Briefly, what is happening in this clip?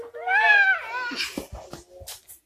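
A toddler's high-pitched, drawn-out vocal cries.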